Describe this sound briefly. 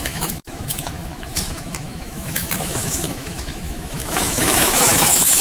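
Small decorative stones clicking and clinking as they drop into a plastic basket.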